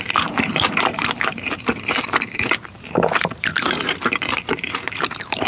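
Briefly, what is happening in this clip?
Close-miked chewing of a mouthful of boneless yangnyeom (sauced Korean fried chicken).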